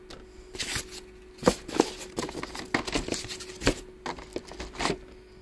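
Board game box contents being handled: plastic packaging and shrink-wrapped card decks crinkling and rustling, with scattered light taps and clicks, a few of them sharper.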